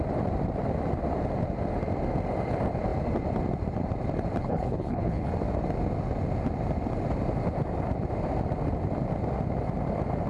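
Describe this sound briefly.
Loud, steady wind noise buffeting the built-in microphone of a cheap helmet-mounted action camera on a motorcycle at road speed, with the 2012 KTM 990 SMT's engine running beneath it.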